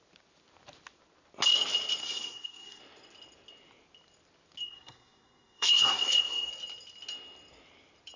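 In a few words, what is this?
disc golf basket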